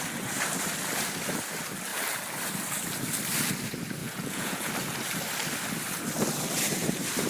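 Steady wind noise buffeting the microphone over the rush and splash of water along the side of a sailing boat under way.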